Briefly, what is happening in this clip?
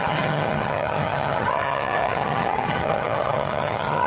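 Players' shouts and calls during a small-sided football match in a large indoor sports hall, with scattered thuds of the ball being kicked and bouncing on artificial turf.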